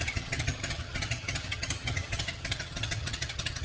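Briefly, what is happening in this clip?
The Twin Cam 88B V-twin of a 2001 Harley-Davidson Night Train idling steadily with a deep, even rumble.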